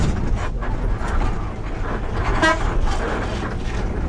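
A long-distance bus running on the road, its engine and tyres making a steady low rumble. A single short vehicle horn toot sounds a little past halfway.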